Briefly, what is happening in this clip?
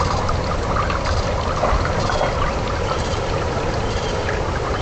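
Water trickling and lapping in a shallow stream as someone wades through it, over a steady low rumble.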